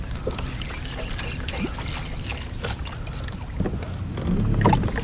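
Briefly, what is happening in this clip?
Small knocks and clicks of a fishing rod and reel being cast and worked from a kayak.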